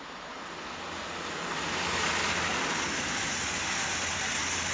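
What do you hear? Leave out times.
Two coupled ICE-T electric multiple units passing through at speed.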